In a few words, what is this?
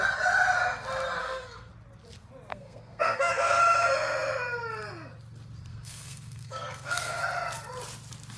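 rooster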